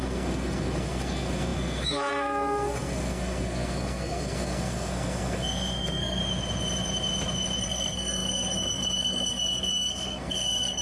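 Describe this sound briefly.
A train passing close by.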